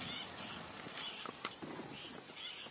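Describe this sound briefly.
Steady high-pitched drone of insects in the bush, with a lower chirping repeated in quick pulses and a few sharp clicks scattered through.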